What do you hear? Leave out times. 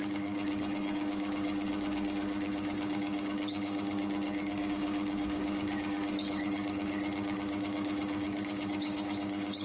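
A steady mechanical hum from a small motor runs throughout.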